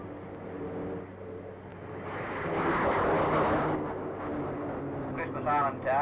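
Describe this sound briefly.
English Electric Canberra jet bomber taking off, its two Rolls-Royce Avon turbojets giving a steady whine.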